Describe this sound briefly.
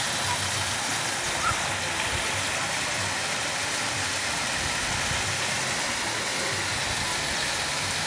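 Steady rushing water, an even hiss with no breaks.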